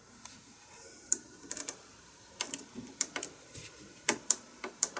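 About a dozen sharp clicks at uneven intervals, some in quick runs: the power button on a Dell UltraSharp 2407WFP monitor's bezel pressed over and over while the monitor stays off, its power cord not fully plugged in.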